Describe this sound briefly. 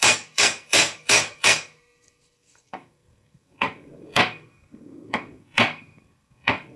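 Ball-peen hammer striking a steel pin punch to drive rusted roll pins out of a Porsche G50 pedal cluster held in vise grips.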